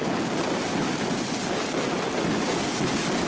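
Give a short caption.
Mascletà firecrackers (masclets) exploding in a dense, continuous barrage.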